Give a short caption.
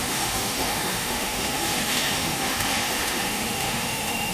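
Spray dryer running steadily: an even, loud rush of blower noise with a few faint steady whining tones.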